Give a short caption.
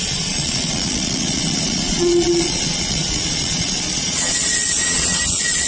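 Engine of a large Komatsu tire-handler forklift running as it works a giant mining tire.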